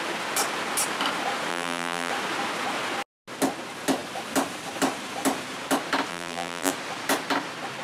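Hand hammer striking a red-hot steel blade, forged from a motorcycle brake disc, on an anvil: sharp ringing blows, roughly two a second, over a steady rushing noise. The sound drops out briefly about a third of the way in, then the blows go on.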